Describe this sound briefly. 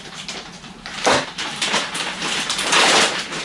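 Scissors snipping through a plastic bag and the thin plastic crinkling and rustling as it is pulled open.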